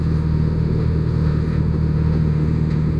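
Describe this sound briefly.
Motorcycle engine running steadily at low speed, heard from the rider's seat: an even, low engine note that neither rises nor falls.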